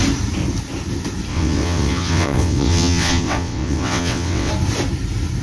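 Clinks and scrapes of a metal skimmer against a wok and a metal bowl as fried khajur dough pieces are lifted out of the oil, with one sharp knock about two and a half seconds in, over a low steady background.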